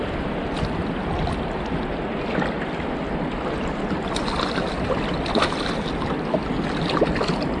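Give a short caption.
Water lapping and splashing against a drifting kayak, with wind on the microphone.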